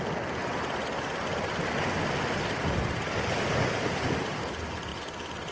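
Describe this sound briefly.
8mm film projector running.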